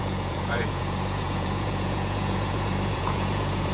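An old Scania cab-over truck's diesel engine idling steadily.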